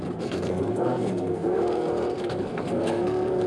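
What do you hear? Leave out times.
Fornasari rally 4x4's engine heard from inside the cabin under hard acceleration. The pitch climbs and drops back again and again as it revs up through the gears and eases for bends, with scattered knocks from the car.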